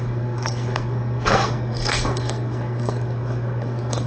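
A cockatoo's beak biting and cracking a small wooden toy: a few short sharp snaps and clicks, the loudest about two seconds in, over a steady low hum.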